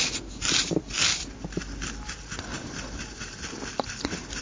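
Soft, scratchy strokes of a wooden wide-tooth comb and fingertips working through hair close to the microphone: three short strokes in the first second and a half, then fainter scratches and small ticks.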